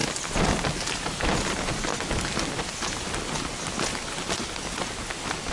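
Footsteps of a hiker walking on a wet paved road, about two steps a second, over a steady wet hiss, with one sharper tap a little before the end.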